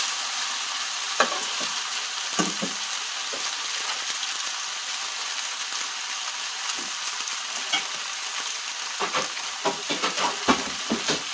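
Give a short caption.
Bean sprouts and bell peppers sizzling in oil in a stainless steel frying pan while a wooden spatula stirs and turns them over.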